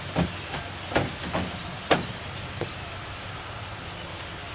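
Metal pétanque boules clacking together: about half a dozen sharp, irregularly spaced clacks, the loudest about two seconds in.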